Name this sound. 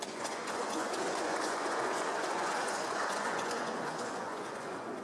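applause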